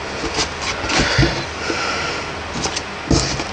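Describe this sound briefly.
Stiff 240 gsm card being folded and handled: scattered light clicks and rustles.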